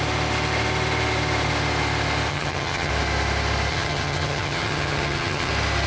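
Mazda Miata 1.6-litre four-cylinder engine idling steadily with the diagnostic box's TEN terminal grounded, the state used for setting base ignition timing. Its low hum grows stronger about two and a half seconds in.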